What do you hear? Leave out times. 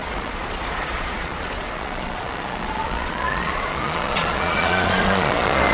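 Steady rain falling.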